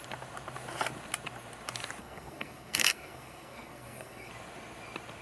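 Camera shutter clicking: faint scattered clicks, and a short rapid burst of shutter clicks about two and a half seconds in.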